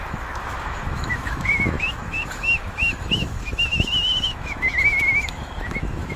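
A whistled tune: short rising-and-falling notes, about three a second, climbing in pitch, then a held wavering high note and a lower warbled run.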